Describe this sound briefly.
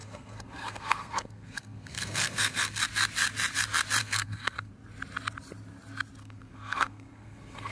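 Velcro joins of plastic toy fruit and vegetables being pulled and cut apart with a plastic toy knife on a plastic cutting board, tearing in crackly rips with plastic scraping between them.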